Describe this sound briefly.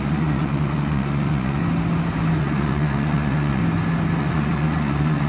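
Heavy truck's diesel engine running steadily at one unchanging engine speed, a constant low drone with no revving.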